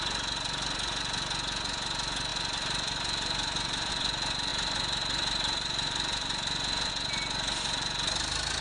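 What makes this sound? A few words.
bus engine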